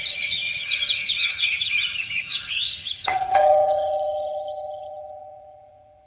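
Birds chirping for about three seconds, then a doorbell chime rings its two notes, ding-dong, high then lower, fading away over a couple of seconds.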